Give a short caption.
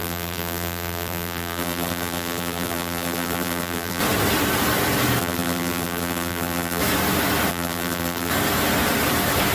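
SEMAC SMBL-206 hydraulic multi-spindle vertical boring machine running as it drills wooden workpieces: its 16 downward-facing spindles make a steady loud mechanical whir, with a few sharp knocks.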